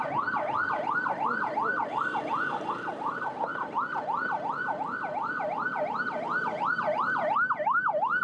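Emergency-vehicle yelp siren of a RAB (Rapid Action Battalion) escort, its pitch rising and falling quickly, about three times a second, over the noise of traffic.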